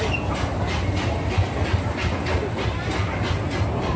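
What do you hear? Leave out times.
Small amusement-park passenger train rolling past on a wooden trestle close by, its wheels clicking steadily over the rail joints.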